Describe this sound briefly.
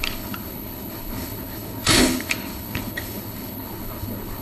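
A few light metal clicks.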